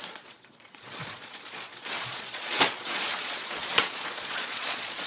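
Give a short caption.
Shipping bag and inner packaging being opened and handled by hand.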